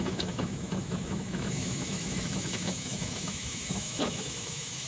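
Miniature steam locomotive running with its train, a steady hiss of steam that grows stronger about two seconds in, over the rumble of the cars on the track. A single sharp click comes near the end.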